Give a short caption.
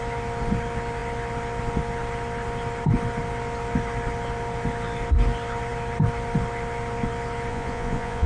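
A steady background hum made of several held tones.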